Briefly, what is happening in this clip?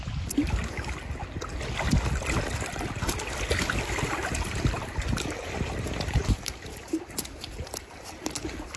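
Outdoor rustling and scattered small clicks, like handling and scrambling over rock and bark.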